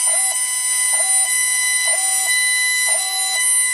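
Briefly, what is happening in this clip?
CNC router machining a poplar desktop with a 1/4-inch end mill.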